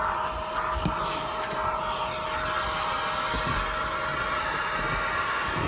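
Eureka Mighty Mite canister vacuum running steadily, a constant whine over its airflow noise, with a single sharp knock about a second in.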